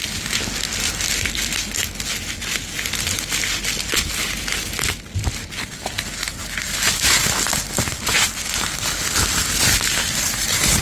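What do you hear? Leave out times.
Plastic parcel packaging (a black plastic mailer, packing tape and bubble wrap) crinkling and rustling as it is handled and pulled open by hand. Irregular crackles and sharp snaps throughout.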